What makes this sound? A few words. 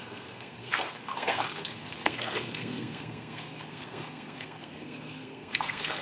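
water splashing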